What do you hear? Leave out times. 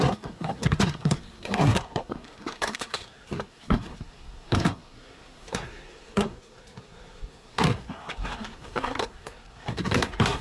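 Metal hand tools such as hammers, screwdrivers, levers and chisels clanking and clattering as they are handled and shifted about in a storage compartment, with irregular knocks and thunks.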